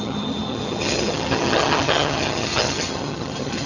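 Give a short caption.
Freight train rolling past, its wheels squealing on the rail with several high, steady tones over the running noise.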